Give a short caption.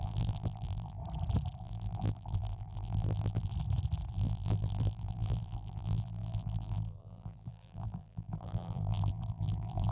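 Mountain bike riding over a gravel forest road: a heavy low rumble on the microphone with frequent clicks and rattles as the bike goes over the rough surface.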